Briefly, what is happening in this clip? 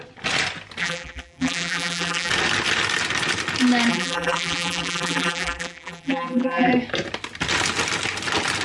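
Frozen fruit chunks tipped from a crinkling plastic bag, rattling into a plastic NutriBullet blender cup in two long runs. A few brief vocal sounds come in between.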